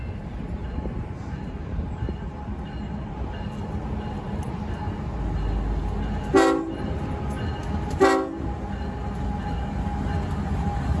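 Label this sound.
train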